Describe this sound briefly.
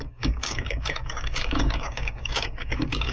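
Typing on a computer keyboard: a quick, steady run of key clicks over a low hum.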